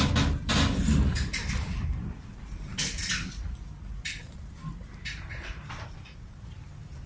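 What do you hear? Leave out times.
Handling noise around plastic rabbit nest boxes and a wire cage: scattered clicks, knocks and light rattles.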